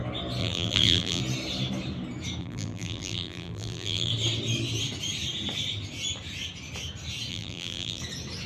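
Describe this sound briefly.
Indian ringneck parakeets squawking.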